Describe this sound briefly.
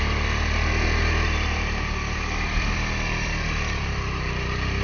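The engine of a snorkeled 1998 Yamaha Grizzly 600 ATV running steadily under throttle as the quad wades through deep muddy floodwater.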